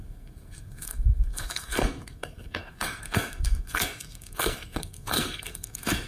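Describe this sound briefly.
Hands squeezing soft foam clay out of small plastic cups and pressing it onto slime, giving irregular sharp clicks, pops and crackles in clusters.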